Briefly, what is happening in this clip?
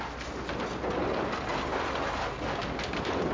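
Backhoe loader's engine running and growing louder.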